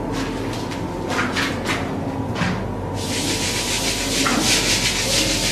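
Whiteboard eraser rubbing back and forth over the board, wiping off marker writing. A few faint strokes come first, then steady scrubbing from about three seconds in.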